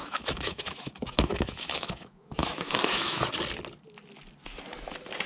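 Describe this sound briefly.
Cardboard boxes and plastic packaging being handled: irregular bursts of rustling, scraping and crinkling, with a few sharp knocks.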